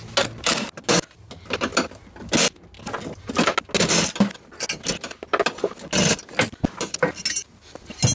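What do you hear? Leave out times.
Irregular metallic clinks and clatters of a hand ratchet on a long socket extension and the metal battery hold-down hardware, as the hold-down is unbolted and pulled out of the battery box.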